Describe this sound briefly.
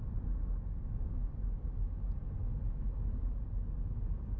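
Steady low road rumble inside a moving car's cabin at highway speed: tyre and wind noise.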